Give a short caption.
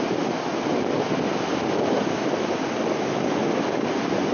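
Small waves breaking and washing up on a sandy beach.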